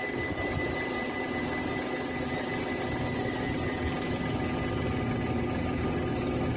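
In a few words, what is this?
crossing bells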